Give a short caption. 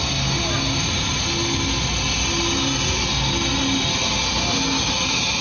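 Steady loud rushing air noise with a high-pitched whine, typical of a running fan or blower, with a faint murmur of voices behind it.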